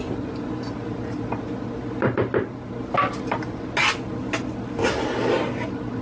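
Kitchen utensils knocking on mixing bowls: three quick knocks of the spatula against the stainless steel bowl a little after one and a half seconds in, then a couple of sharper clinks and a short scraping rustle as a plastic measuring cup works in a bowl of flour. A faint steady hum runs underneath.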